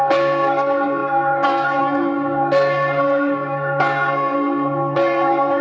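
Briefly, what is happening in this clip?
Large bronze church bell (the Michael bell, cast in 1950 by Georg Hofweber of Regensburg) swinging at full swing.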